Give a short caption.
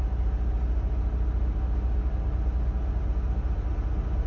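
Semi-truck's diesel engine and road noise heard inside the cab while driving: a steady, heavy low rumble.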